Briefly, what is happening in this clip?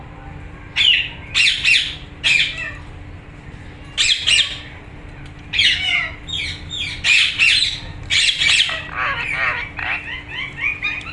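Alexandrine and Indian ringneck parakeets calling: loud calls in short separate bursts.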